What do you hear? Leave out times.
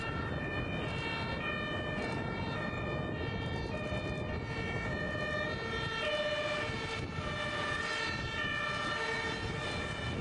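Two-tone German fire-engine sirens (Martinshorn) on a MAN equipment truck and a turntable ladder truck, alternating high and low, two sirens sounding out of step, over diesel engine and tyre noise on a wet road.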